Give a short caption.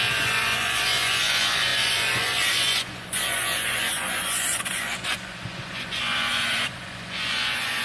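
Bench buffer motor running with a steady hum while the knife is pressed into its spinning cotton buffing wheel, giving a rushing friction noise that comes and goes as the piece is pressed and lifted.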